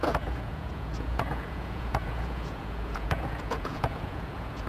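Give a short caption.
Basketball being dribbled on outdoor asphalt.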